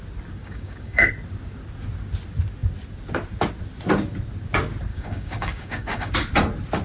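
Kitchen knife cutting a slice of soft white bread on a ceramic plate: one sharp clink about a second in, then a run of soft scraping strokes as the blade works through the bread. Faint overall.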